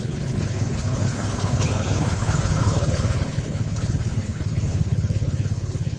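A small engine running steadily: a low rumble with a rapid, even pulsing.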